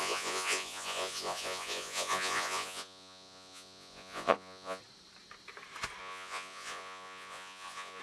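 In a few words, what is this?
water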